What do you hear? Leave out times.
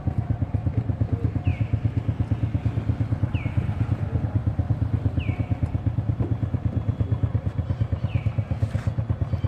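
Small motorcycle engine idling with a steady, even pulse.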